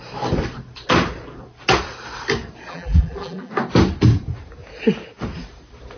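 Irregular knocks and thumps: two sharp knocks about one and two seconds in, then a cluster of duller low thumps near the middle and a few lighter ones after.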